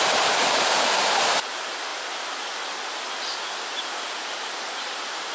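Rushing flood water of a swollen stream, a steady loud rush, cut off suddenly about one and a half seconds in; after that a much quieter steady hiss of outdoor water noise.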